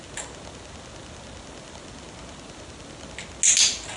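Dog-training clicker clicked, a sharp double click-clack just before the end, with a faint click about half a second in: the handler is marking the dog's correct move toward the suitcase during shaping.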